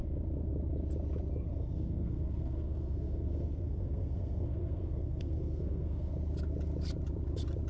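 Steady low drone of the sportfishing boat's engine running, with a few sharp clicks near the end.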